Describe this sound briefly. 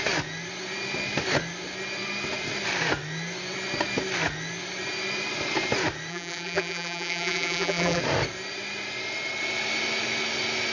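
Electric centrifugal juicer motor whining as it grinds beetroot.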